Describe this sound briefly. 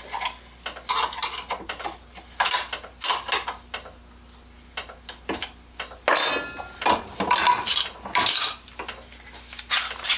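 Irregular metal clinks and scrapes as a wrench tightens the self-locking pivot nut of a pair of steel hand hedge shears held in a vise, and the blades are worked open and shut. A couple of brief metallic rings come through.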